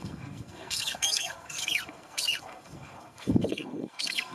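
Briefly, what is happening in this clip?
Dogs at play in a field.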